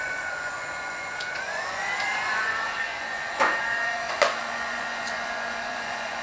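Chicago Electric heat gun running with a steady fan whine that rises in pitch about one and a half seconds in, with two sharp knocks about a second apart as the running gun is set down on the floor.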